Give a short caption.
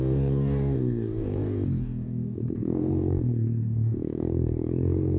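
SSR 125 pit bike's single-cylinder four-stroke engine under way, its pitch rising and falling over and over as the rider works the throttle and shifts.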